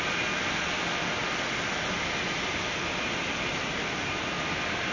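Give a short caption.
Jet aircraft engine noise on an airport apron.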